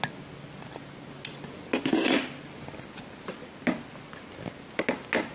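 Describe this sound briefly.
Sparse, faint clicks and taps of fly-tying tools and fingers working at the vise.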